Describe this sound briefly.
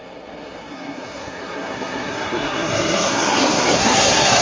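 Express passenger train behind a class 151 electric locomotive passing over the crossing.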